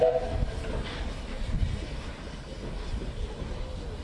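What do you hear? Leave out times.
BR Standard Class 5MT steam locomotive 73096 starting a train.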